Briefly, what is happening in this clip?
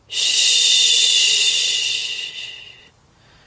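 A woman shushing, a long 'shhhh' to soothe a baby to sleep.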